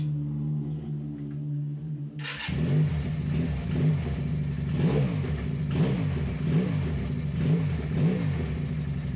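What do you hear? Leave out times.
Benelli Patagonian Eagle's V-twin engine idling steadily.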